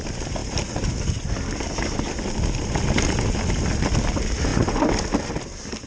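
Mountain bike descending fast on a dirt forest singletrack: tyres rumbling over the ground, with the bike rattling and knocking over bumps and roots, and wind on the microphone. A few louder knocks come about five seconds in.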